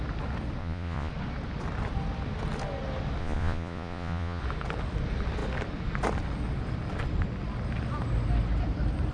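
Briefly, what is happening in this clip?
Outdoor street ambience.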